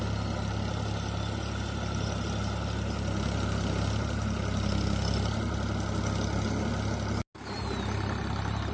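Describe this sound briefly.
Sonalika tractor's diesel engine running steadily under load while it drives a Shaktiman rotavator through wet paddy-field mud.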